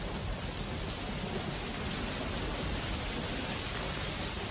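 Monsoon rain falling steadily: an even hiss of heavy rain with faint scattered drop ticks.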